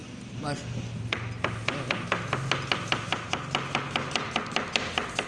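Kitchen knife slicing a cucumber on a plastic cutting board: quick, even chops about five a second, starting about a second in.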